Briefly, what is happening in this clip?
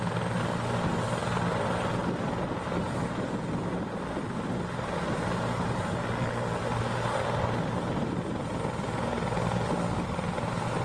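Medical helicopter running on the ground with its rotor turning: a steady high turbine whine over a low rotor hum.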